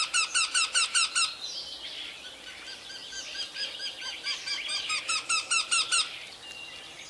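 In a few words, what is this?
bird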